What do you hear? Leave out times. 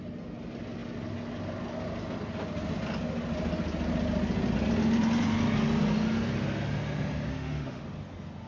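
Volvo double-decker bus pulling away from a stop.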